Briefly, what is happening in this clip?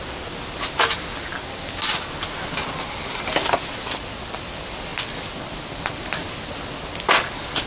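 Unboxing noises from a cardboard box holding a stainless-steel fire bowl: irregular rustling and scraping of cardboard flaps and packing material, broken by sharp clicks and knocks.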